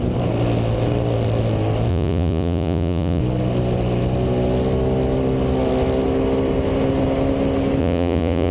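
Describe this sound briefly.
Model airplane engine and propeller running at close range, a loud steady drone.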